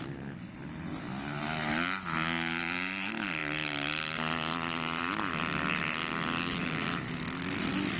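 Motocross dirt bike engines running hard on the track, the revs climbing and dropping several times as the riders work the throttle and shift gears through the corners.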